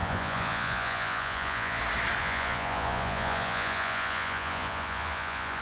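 Jet airliner engines running loud as the aircraft rolls along the runway: a steady rushing noise over a low rumble that starts suddenly.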